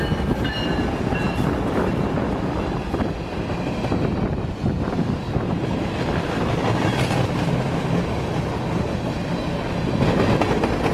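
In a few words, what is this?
freight train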